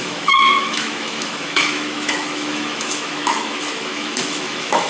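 Metal dog bowl clinking as a dog eats from it: one ringing clink about half a second in, then a handful of lighter clicks and taps spread through.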